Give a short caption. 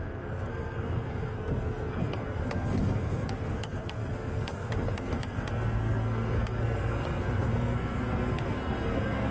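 Dodge Ram's 12-valve Cummins 5.9-litre inline-six turbo diesel pulling a heavy trailer load, heard from inside the cab, its engine note rising and falling.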